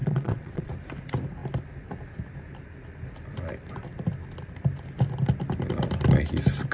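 Irregular small clicks and handling noise from a plastic action figure's joints as its legs and arms are bent into a pose by hand.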